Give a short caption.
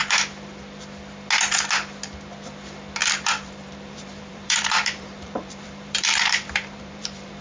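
Brass 9 mm cartridges clicking one at a time into the spiral track of an opened Suomi KP31 drum magazine.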